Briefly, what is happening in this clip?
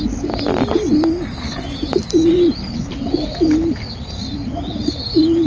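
Racing pigeons cooing again and again, with a few brief wing flaps among the flock and faint higher chirps behind.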